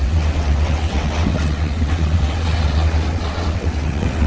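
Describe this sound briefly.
Container flat wagons of a freight train rolling past close by: a steady, loud low rumble of wheels on rail with occasional clicks over the rail joints.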